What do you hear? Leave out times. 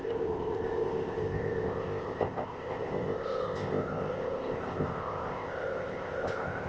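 Kintetsu 8600-series electric train heard from inside the car, its traction motor and gear whine rising steadily in pitch as the train gathers speed over a constant running rumble.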